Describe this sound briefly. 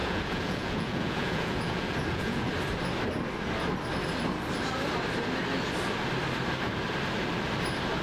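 Electric commuter train running at speed, heard from inside the carriage: a steady rumble of wheels on rail with a thin steady whine, and a few sharper knocks late on.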